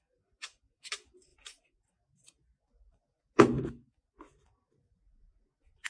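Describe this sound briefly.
Sharp clicks and knocks from handling a slim metal folding knife and other small metal pieces.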